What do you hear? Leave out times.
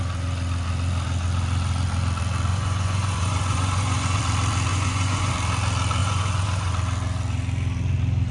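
Ferrari 612 Scaglietti's DOHC 6-litre V12 idling steadily, with a deep, even note and a higher mechanical whir from the open engine bay.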